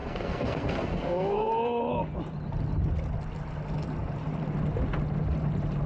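Outboard motor running with a steady low hum, under rumbling wind and water noise. A drawn-out shout about one and a half seconds in is the loudest sound.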